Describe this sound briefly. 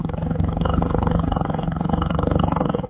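Tiger vocalising.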